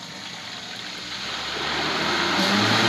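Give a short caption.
Arno Power Max 1000-watt six-blade blender churning a jar of water filled to its 1.75-litre liquid limit.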